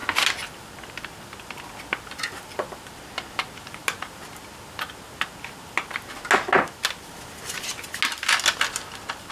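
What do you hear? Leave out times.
Light plastic clicks and taps as an NCE ProCab handset's circuit board and front case are handled and fitted back together. Scattered small clicks.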